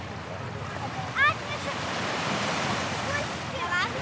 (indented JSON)
{
  "title": "Neringos sav., Lithuania - The beach",
  "date": "2016-07-25 17:36:00",
  "description": "Recordist: Saso Puckovski\nDescription: Sunny day at the beach. Waves, children playing, wind. Recorded with ZOOM H2N Handy Recorder.",
  "latitude": "55.31",
  "longitude": "20.98",
  "altitude": "7",
  "timezone": "Europe/Vilnius"
}